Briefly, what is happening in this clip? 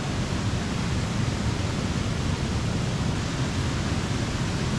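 River flowing, a steady rush of water.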